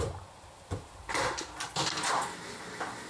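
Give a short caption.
Scattered knocks and clicks of a door being handled and opened in a small quiet room.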